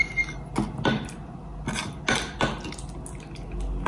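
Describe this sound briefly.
Metal spoon stirring a thick clay paste in a ceramic bowl.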